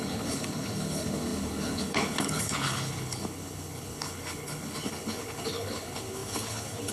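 Beer can set down on a wooden table with a sharp knock about one and a half seconds in, among faint handling and rustling sounds; a second, smaller knock comes near the end.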